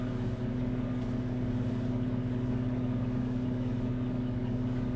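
Ready-mix concrete truck's diesel engine running steadily, turning the drum as it discharges concrete down the chute; a constant low hum with no change in speed.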